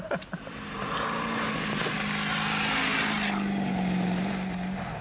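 A motor vehicle driving: a steady engine hum with road noise over it, the road noise falling away about three and a half seconds in while the hum carries on.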